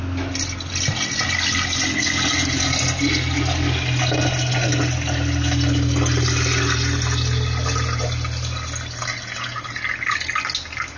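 Water poured from a plastic bottle into the empty salt reservoir of an Electrolux ESL94511LO dishwasher: a steady pour that tails off into a few drips near the end. This is the reservoir being filled with about a litre of water before its first use, ahead of adding the salt.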